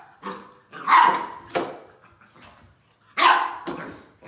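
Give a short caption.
A puppy barking repeatedly in short barks, often two or three close together.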